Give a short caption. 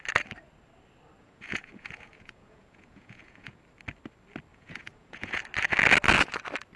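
Crackling, scraping handling noise on an 808 keychain camera's built-in microphone as the camera is picked up and moved.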